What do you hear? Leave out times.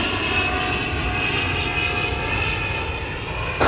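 Small propeller plane's engine droning steadily overhead.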